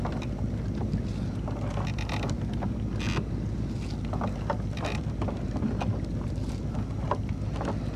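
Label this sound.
boat engine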